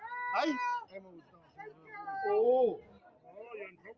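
A person's voice giving two drawn-out, high-pitched, wavering cries, the first about half a second in and the second, bending up and then down, near three seconds in.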